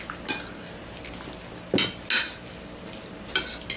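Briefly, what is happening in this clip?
Metal spoons and forks clinking and scraping on ceramic plates as people eat.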